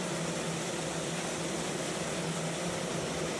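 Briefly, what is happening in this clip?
Corn combine harvester running steadily at work, its diesel engine and threshing machinery making a loud continuous drone.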